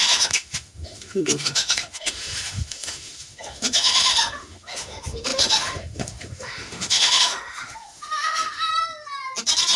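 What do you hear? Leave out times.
Barbari goats bleating repeatedly.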